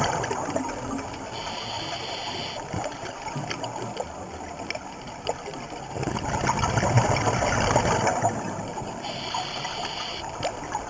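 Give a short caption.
Scuba diver breathing through a regulator underwater.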